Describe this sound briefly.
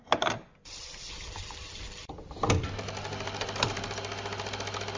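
Film projector: a few clicks as the reel is fitted.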